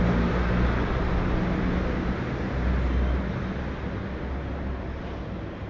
Limoges, Place Denis-Dussoubs, Talons aiguille
Dimanche matin dans la circulation...
Limoges, France